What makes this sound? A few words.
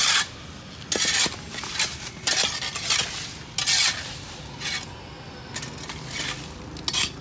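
shovel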